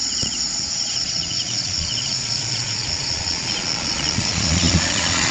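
Insect chorus: a steady high, fast-pulsing buzz with short chirps repeating about once or twice a second. Under it a low vehicle engine hum grows louder near the end.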